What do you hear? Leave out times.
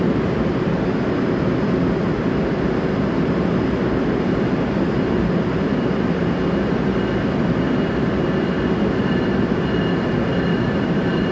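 Steady rumble of an NJ Transit Bombardier bilevel commuter train pulling away down the station track.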